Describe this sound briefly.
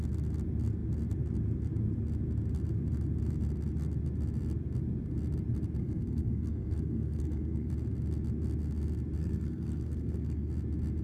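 Steady low rumble of a Boeing 737's jet engines and rushing air, heard inside the cabin during the climb after takeoff.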